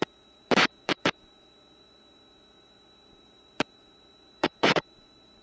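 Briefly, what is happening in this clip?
Aircraft intercom feed, near silent with a faint steady high whine.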